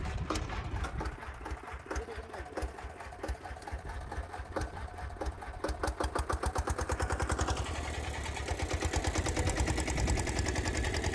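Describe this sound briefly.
Sanedo mini tractor's single-cylinder engine running with a rapid, even firing beat.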